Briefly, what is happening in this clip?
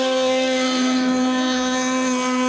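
Nitro engine of an AquaCraft radio-controlled model boat running at speed, a steady buzzing whine that holds one pitch.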